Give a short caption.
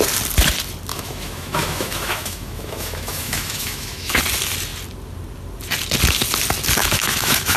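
Hands crinkling and rustling packing paper, a padded mailer and plastic card sleeves, in irregular bursts with a few short pauses.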